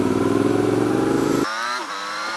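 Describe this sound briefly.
Motorcycle engine running as the bike rides along at about 27 mph.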